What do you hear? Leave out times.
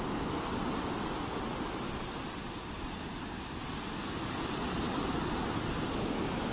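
Sea surf on a pebble beach.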